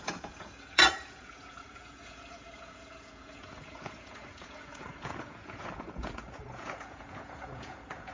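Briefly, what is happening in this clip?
A metal ladle clanks against a pot and baking dish.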